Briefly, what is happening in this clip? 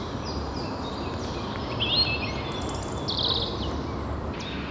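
Woodland birdsong: several small songbirds singing and calling.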